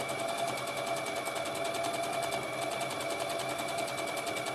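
Electric domestic sewing machine stitching forward at a steady speed: a fast, even needle rhythm over a constant motor hum.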